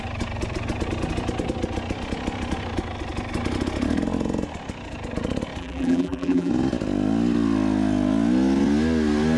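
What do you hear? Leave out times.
Dirt bike engine running hard through sandy ruts, the throttle opening and closing.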